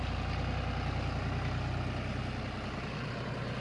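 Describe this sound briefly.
Tractor diesel engine running steadily while working a front loader through a soil heap.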